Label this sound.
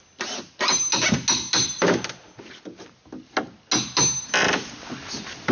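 cordless drill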